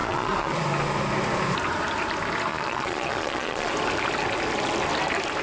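Spring rolls deep-frying in hot oil, a steady sizzle with small crackles.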